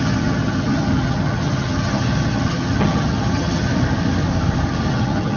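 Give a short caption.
Freight train passing, its diesel locomotive engine running steadily.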